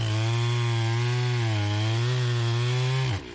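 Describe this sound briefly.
Gas chainsaw bucking felled tree trunks, its engine revving up and down repeatedly as it cuts and eases off.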